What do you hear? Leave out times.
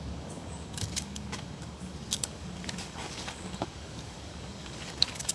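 Small knife slicing onion and carrot held in the hand: a few irregular, faint, sharp clicks as the blade cuts through, over a low steady rumble.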